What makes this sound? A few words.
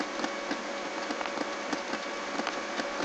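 mouse click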